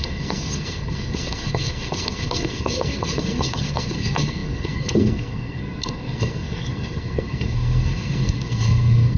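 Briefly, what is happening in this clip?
A screwdriver turning the small screws of a car's mass airflow sensor, with irregular light clicks and scraping of metal on the screw heads and the plastic sensor housing as hands handle the part.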